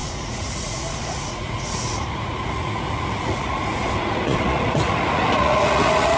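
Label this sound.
train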